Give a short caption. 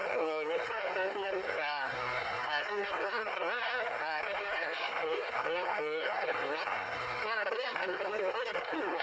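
A distant station's voice received over an HR2510 10-metre radio's speaker on 27.085 MHz (CB channel 11), talking continuously through a steady static hiss and too garbled to make out.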